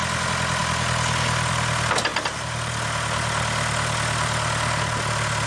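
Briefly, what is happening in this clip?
Case 580K backhoe's four-cylinder diesel engine running, its speed rising and dropping back several times. A single sharp click comes late on.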